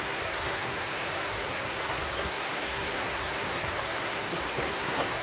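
Floodwater from an overflowing river rushing fast down a city street: a steady, dense rush of moving water.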